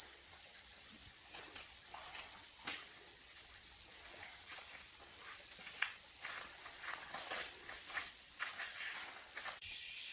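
Steady high-pitched drone of a forest insect chorus, with faint scattered ticks and crunches underneath. Near the end the drone dips briefly and changes in tone.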